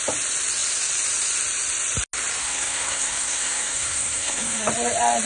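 Kelp noodles and broccoli frying in olive oil in a pan, a steady sizzle. The sound drops out for an instant about two seconds in.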